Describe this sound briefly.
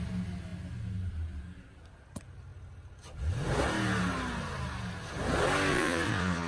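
2013 Toyota Tundra's 5.7-litre V8.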